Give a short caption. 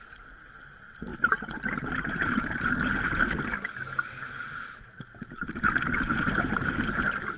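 Scuba diver breathing through a regulator underwater.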